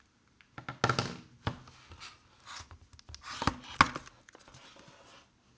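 Handling noise: clusters of knocks, scrapes and rubbing, loudest about a second in and again around four seconds in.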